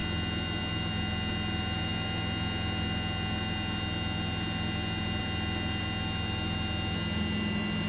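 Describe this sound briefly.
Steady drone of a helicopter's engine and rotors heard from the aircraft, with a few high, steady whining tones over a deep, even hum.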